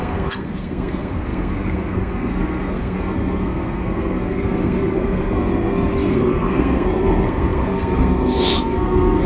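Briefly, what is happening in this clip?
A steady mechanical drone: a low rumble with an unbroken hum at a few fixed pitches.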